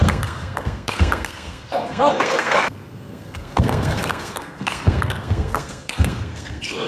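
Table tennis ball in play in two rallies: sharp clicks about two a second as the ball strikes the bats and the table, with a short break between the rallies.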